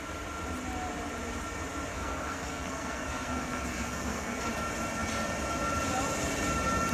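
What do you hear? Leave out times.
NS SGMm Sprinter electric multiple unit pulling into the platform and slowing as it arrives, a steady whine over its running rumble, growing louder as it draws alongside.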